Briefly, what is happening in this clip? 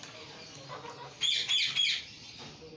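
Caged green parakeet squawking: harsh calls in quick runs of two to six, four runs in all.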